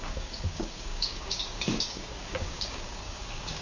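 Battered acacia-flower fritters deep-frying in hot oil: a steady sizzle with scattered sharp crackles.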